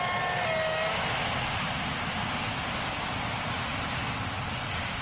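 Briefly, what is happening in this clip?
A freight train hauled by MBC Ge 4/4 electric locomotives passes: a loud, steady rumble of wheels, wagons and motors that slowly fades as the train draws away.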